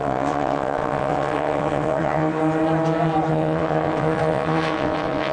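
Propeller-driven aerobatic plane flying past, its engine giving a steady buzzing drone that rises a little in pitch about half a second in.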